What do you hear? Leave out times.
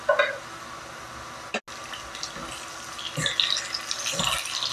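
Food sizzling in hot oil in a pan, with a few clinks early on as bell peppers are tipped from a plate onto frying vegetables and stirred.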